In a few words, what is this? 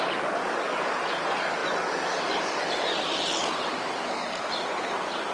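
ambient noise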